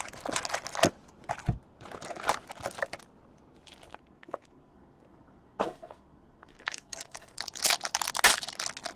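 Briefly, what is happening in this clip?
Cardboard card box being opened and foil trading-card packs handled and torn open: scraping and rustling of cardboard.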